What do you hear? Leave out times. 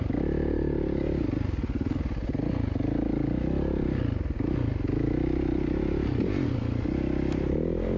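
Dirt bike engine being ridden along a rough bush trail.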